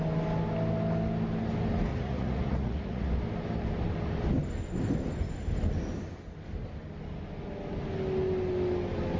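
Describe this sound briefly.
Interior of a 2022 New Flyer XE40 battery-electric bus underway.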